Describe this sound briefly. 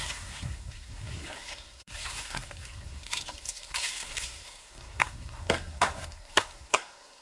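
Water sloshing and splashing in shallow water.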